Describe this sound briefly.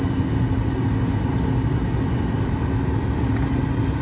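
Steady in-flight cabin noise of a Boeing 737 MAX 8 airliner: an even rush of airflow over the fuselage with the low hum of its CFM LEAP-1B engines.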